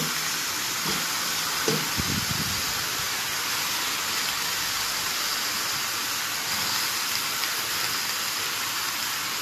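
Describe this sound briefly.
Meat sizzling steadily in a metal kazan.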